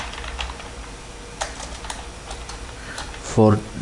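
Typing on a computer keyboard: a run of irregular, separate keystrokes as an email address and a new line of text are entered.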